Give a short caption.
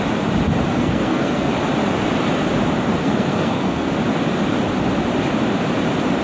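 Sea surf washing and breaking against a rocky shore, a steady rush, with wind buffeting the microphone.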